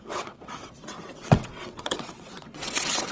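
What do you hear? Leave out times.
A cardboard LEGO box being opened and tipped out, sealed plastic parts bags sliding out and crinkling.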